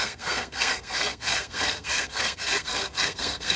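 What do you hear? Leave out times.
Hand-drill fire by friction.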